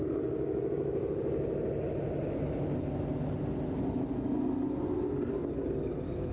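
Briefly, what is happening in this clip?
Ford Mustang engines rumbling as a stream of cars drives past.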